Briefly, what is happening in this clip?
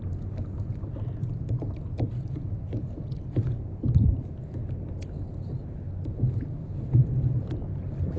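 Water washing against a kayak's hull at sea, a steady low rumble, with scattered small clicks from handling the fishing rod and tackle.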